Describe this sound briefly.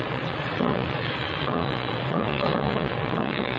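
Boneless chicken pieces sizzling in melted butter in an aluminium karahi.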